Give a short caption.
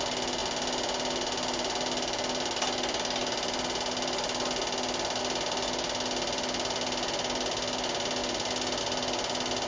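Cine film projector running: a steady mechanical whirr with a constant hum.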